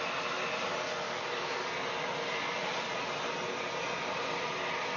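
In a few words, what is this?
propane torch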